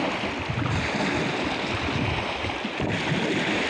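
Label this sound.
water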